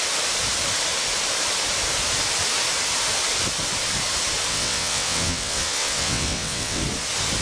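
Tall waterfall cascading down a rock face: a loud, steady rush of falling water. Uneven low rumbles grow stronger in the second half.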